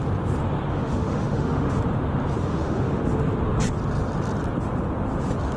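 Steady low rumble of wind buffeting a chest-mounted microphone while a baitcasting reel is cranked to retrieve a crankbait, with a short tick a little before the four-second mark.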